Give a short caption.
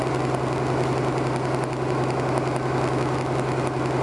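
Running noise inside an Irish Rail 29000 class diesel multiple unit on the move.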